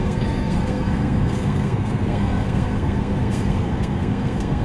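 Airliner cabin noise: a steady low rumble of engines and air-conditioning, with a faint constant hum.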